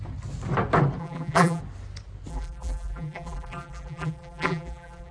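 Several hollow wooden knocks and clatters as old boards are handled and set down on a stack, the two loudest about a second and one and a half seconds in, another near the end.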